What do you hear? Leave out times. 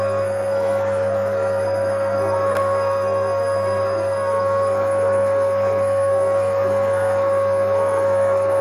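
Vacuum cleaner running steadily: an even, high motor whine over a constant rush of air.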